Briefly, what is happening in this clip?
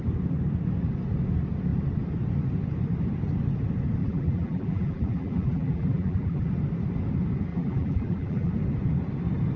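Cabin noise inside an Airbus A319 climbing out after takeoff: a steady, loud, deep rumble of jet engines and airflow, with a faint steady hum above it.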